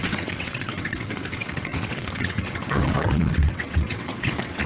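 Typing and clicking on a computer keyboard: a run of light, irregular key clicks, with a few stronger soft thuds about three seconds in.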